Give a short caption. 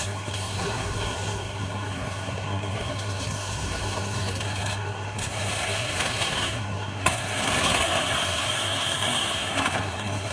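Wood lathe running with a steady hum while a hand chisel cuts the spinning wooden blank, a continuous scraping hiss of the cut.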